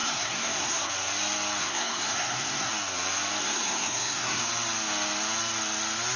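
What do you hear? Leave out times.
Gas chainsaw revving up and cutting into a fallen tree limb. Its engine pitch wavers and dips as the chain loads up in the wood.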